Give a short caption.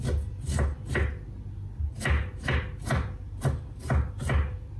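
Kitchen knife chopping cucumber sticks into small dice on a wooden cutting board.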